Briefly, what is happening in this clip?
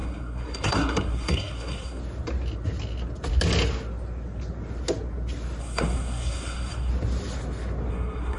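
Scattered metallic clicks and knocks from a stainless-steel Kenwood long-slot toaster as pita bread is set into its wire rack and the toasting lever is worked.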